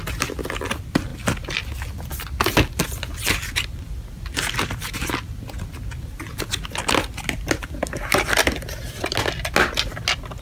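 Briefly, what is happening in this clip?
Plastic clamshell VHS case being handled and opened, with irregular clicks, taps and rustles as the cassette is brought out.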